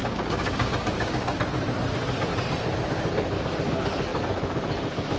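Bakery toast (rusk) slicing machine running, a steady, rapid mechanical clatter as it cuts slabs of baked toast.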